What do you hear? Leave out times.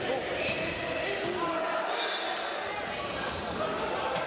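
Futsal being played in an echoing sports hall: a ball kicked and bouncing off the hard court floor in repeated sharp knocks, with players' shouts throughout.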